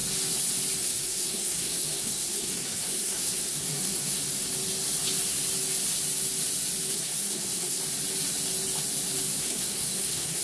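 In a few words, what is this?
range hood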